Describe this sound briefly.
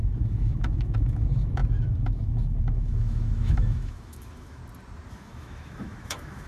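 A van driving on a road.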